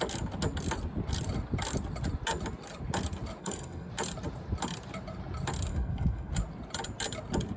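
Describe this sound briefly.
Irregular metallic clicks and ticks from a clamp fitting on a stainless steel fender basket being worked and tightened by hand onto a boat's bow rail, over a low wind rumble on the microphone.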